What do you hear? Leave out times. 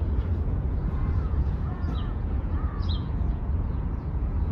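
Small birds chirping now and then.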